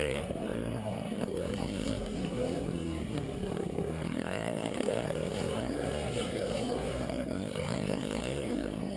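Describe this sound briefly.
Dirt bike engine under hard riding, heard from the rider's helmet, its revs climbing and dropping again and again with throttle and gear changes over a rough dirt trail.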